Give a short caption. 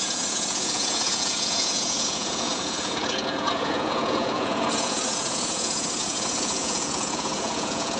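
Homemade table circular saw ripping johar wood.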